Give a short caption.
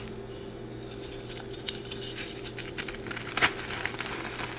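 Blocks of gym chalk crushed and crumbled by hand into a heap of chalk powder: soft, scattered crunching and crackling.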